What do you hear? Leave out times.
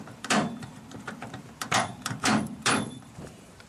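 About six sharp metal-on-metal clinks and knocks, several with a brief ring: a steel carriage bolt knocking against the D-ring bracket and truck bed as it is worked into its square hole.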